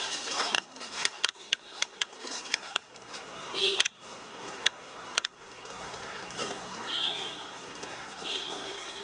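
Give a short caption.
Steel spoon stirring a thick masala of tomato, onion and yogurt in a large aluminium pot, scraping and sloshing.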